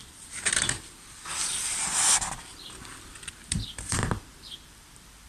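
Pages of a picture book being turned by hand: a papery rustle with clicks about half a second in, a longer sliding swish of paper, then two sharp taps of the page and cover near the middle. Faint high chirps repeat about once a second under it.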